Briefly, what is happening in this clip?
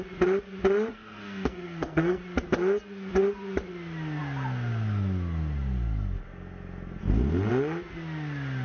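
Mazda RX-8's twin-rotor Wankel rotary engine heard at the exhaust, revved high with about a dozen sharp pops as unburnt fuel ignites in the exhaust and spits flame from the tailpipe.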